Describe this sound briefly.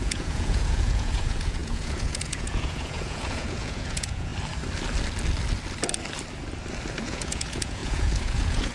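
Mountain bike riding fast downhill: wind buffeting the microphone over the sound of knobby tyres on the ground, with frequent small clicks and rattles from the bike.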